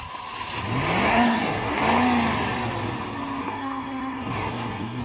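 A vehicle engine, most likely the van's, revved up and down twice, then held at high revs and let fall, with a rushing hiss over it.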